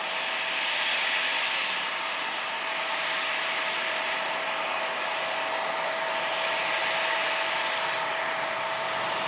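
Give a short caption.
Jet airliner engines running.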